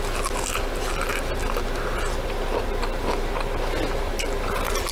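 Biting kernels off a cob of grilled corn and chewing them: a run of crisp clicks and pops, the sharpest about half a second in.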